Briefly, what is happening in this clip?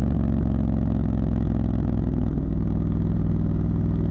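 Triumph Scrambler 1200 XC's parallel-twin engine pulling steadily at cruising speed, heard from the rider's seat.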